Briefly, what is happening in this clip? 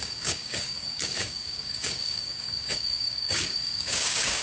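Irregular rustling and scraping strokes.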